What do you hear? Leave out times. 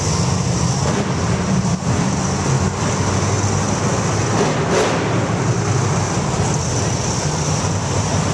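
Monster truck engines running, a loud, steady low drone with no let-up.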